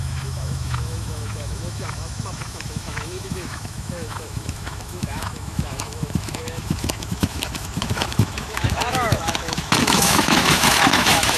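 A horse's hoofbeats on turf, growing louder as it canters closer. About nine and a half seconds in it plunges into a water jump, and a loud splash and churning water follow.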